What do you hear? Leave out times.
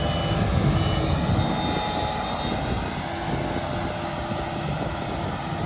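Diesel machinery running steadily.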